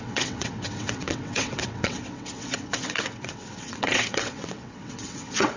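A tarot deck being shuffled by hand: a run of quick, irregular card snaps, a little louder about four seconds in and again near the end.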